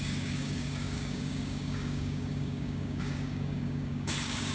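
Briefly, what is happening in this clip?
Oxygen-fed ozone generator setup running with a steady low machine hum, and long stretches of hissing that come and go.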